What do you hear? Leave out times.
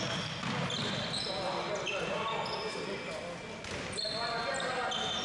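Handball match sounds on a wooden court: the ball bouncing and slapping repeatedly, players shouting and calling out, and several short high squeaks.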